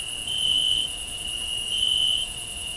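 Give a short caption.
Crickets chirping.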